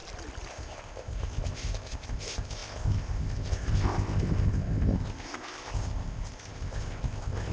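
Wind buffeting the camera microphone in gusts, strongest about halfway through, over the steady rush of shallow river current.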